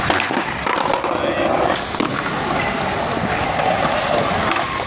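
Skateboard on concrete: a few sharp clacks of the board popping and landing in the first two seconds, then the wheels rolling on smooth concrete, with one more clack near the end.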